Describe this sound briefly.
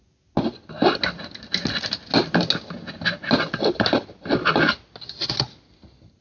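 Hard plastic parts of a small model airliner being handled and pressed together: a run of sharp plastic clicks and scraping.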